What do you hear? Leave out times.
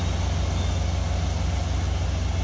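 Diesel engine of an Allis-Chalmers HD-16 crawler dozer running steadily under load as it pushes dirt.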